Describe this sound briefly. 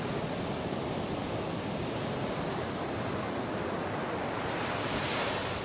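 Ocean surf washing up a sand beach, foamy water rushing over the sand in a steady wash.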